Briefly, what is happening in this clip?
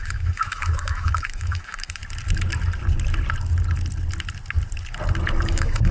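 Muffled water sound recorded underwater by a GoPro in its housing.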